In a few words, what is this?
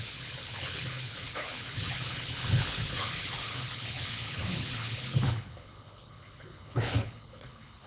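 water tap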